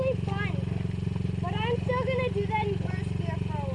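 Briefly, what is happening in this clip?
Honda CRF50F mini dirt bike engine running steadily while ridden.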